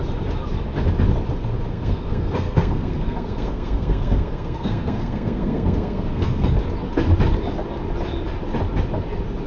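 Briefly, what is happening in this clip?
Derby Lightweight diesel railcar M79900 Iris running along the line, heard from inside its driving cab: a steady engine and running rumble with the clickety-clack of the wheels on the rails coming as irregular sharp clicks.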